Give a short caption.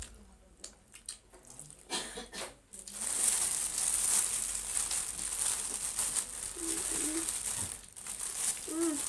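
Children eating grilled sausages off skewers: chewing, biting and mouth smacks.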